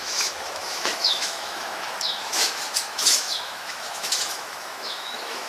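Small birds chirping on and off in the background: short, high chirps and brief falling notes every second or so over a faint steady hiss.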